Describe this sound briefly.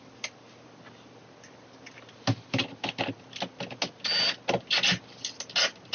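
Cordless drill fitted with a Phillips bit driving large screws through a cabinet hinge into the case, run in short bursts.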